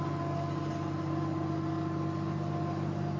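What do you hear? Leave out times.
Cummins ISL inline-six diesel engine of an Orion VII transit bus running steadily at highway speed, heard from inside the passenger cabin together with road noise.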